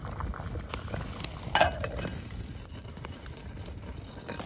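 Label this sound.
campfire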